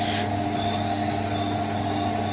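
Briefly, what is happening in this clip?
A steady machine hum with several held tones at an even level.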